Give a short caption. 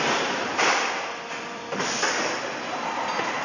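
Concrete-block pallet handling machine running.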